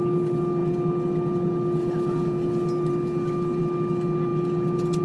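Steady cabin hum of an Airbus A320 taxiing, with a constant mid-pitched tone and fainter higher tones over a dense low drone.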